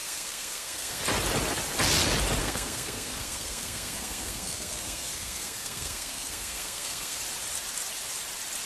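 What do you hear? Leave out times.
Steady rain hissing, broken by rolling peals of thunder.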